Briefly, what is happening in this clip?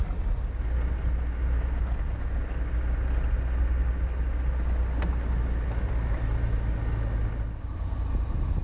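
Land Rover Defender driving along wet, flooded dirt tracks: a steady low engine and tyre rumble with wind noise on the bonnet-mounted microphone.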